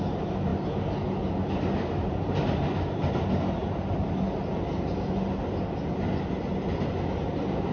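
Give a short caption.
Onboard noise of a New York City Subway R211A car running in service: a steady rumble of wheels on rail with a low motor hum and scattered clicks from the track.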